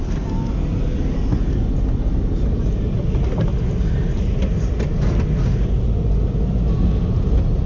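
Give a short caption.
A vehicle engine running steadily with a low rumble, heard from inside a car's cabin.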